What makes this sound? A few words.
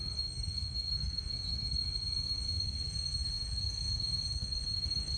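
high tone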